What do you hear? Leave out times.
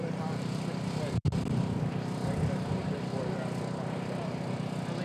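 Indistinct chatter of a gathered crowd over a steady low rumble.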